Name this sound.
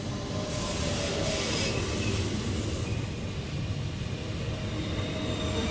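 train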